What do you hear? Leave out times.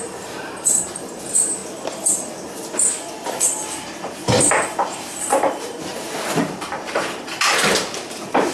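Irregular handling noises: scattered clicks, knocks and rustling as the mixer grinder's motor base and power cord are moved and plugged in. No motor is running.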